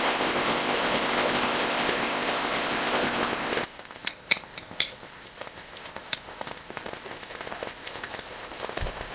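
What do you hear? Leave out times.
Heavy typhoon rain falling steadily on a camping tarp and tent.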